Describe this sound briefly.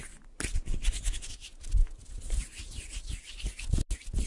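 Fingertips rubbing and scratching directly on the XY microphone capsule of a Zoom H6 recorder, as an ASMR ear massage. Dense crackly rubbing with a deep rumble and many small clicks, coming in waves with short pauses.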